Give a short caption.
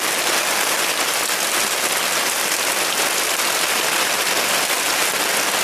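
Steady rain falling, an even hiss with fine patter and no letup.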